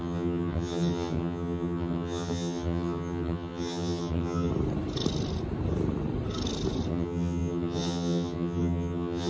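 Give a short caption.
Tabby cat purring close up.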